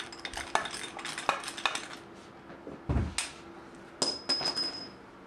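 Steel hand tools clicking and clattering against a cast engine manifold. A dull thud follows, then several sharp metal-on-metal knocks, each with a high ringing tone: a socket being knocked to free a bolt stuck inside it.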